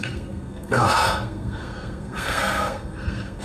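A man blowing and breathing out hard through pursed lips to cool a forkful of very hot ramen noodles. There is one sharp, loud breath about half a second in, then softer blows.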